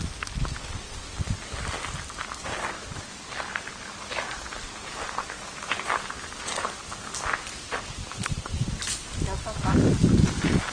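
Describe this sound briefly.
Footsteps walking outdoors, a steady run of short crunching ticks.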